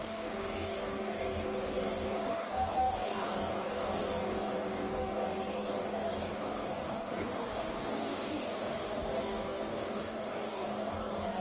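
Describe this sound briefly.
JCB backhoe loader's diesel engine running steadily under load as its hydraulics work the digging arm.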